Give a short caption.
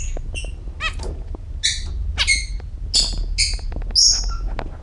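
Caged pet birds giving short, high chirps, about a dozen scattered through with quiet gaps between.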